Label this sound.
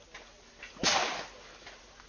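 shotgun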